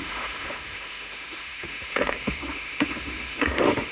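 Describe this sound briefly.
Large stiff paper posters and kraft-paper packing being handled on a cardboard box: faint rustling.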